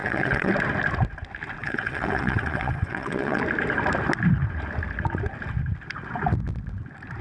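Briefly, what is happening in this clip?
Underwater sea ambience heard through a snorkeller's camera: a muffled, uneven rushing and gurgling of water with scattered sharp clicks and a steady faint high tone.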